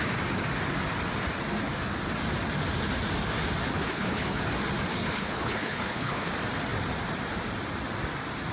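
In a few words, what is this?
ocean surf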